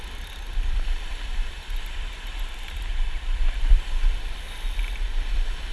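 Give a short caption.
Ocean surf washing over shoreline rocks, a steady hiss, with wind gusting on the microphone in uneven low rumbles.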